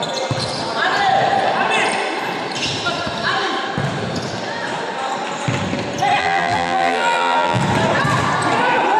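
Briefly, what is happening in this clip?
Futsal being played in a large indoor hall: players shouting and calling to one another over repeated thuds of the ball being kicked and bouncing on the court, all echoing in the hall.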